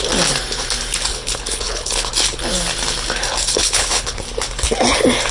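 Crinkling of a foil trading-card booster pack being handled, a run of short, irregular crackles.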